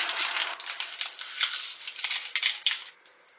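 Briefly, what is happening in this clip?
Instant noodles cooking in a small saucepan: a hiss and steady sizzle with scattered clicks of chopsticks against the pan as the noodles are stirred and seasoned.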